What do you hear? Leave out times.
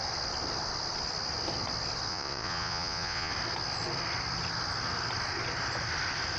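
Insect chorus in the grass, a steady high-pitched trill with no break.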